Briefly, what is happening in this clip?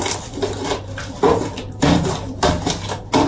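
Homemade slime being kneaded and worked by hand while it is still sticky.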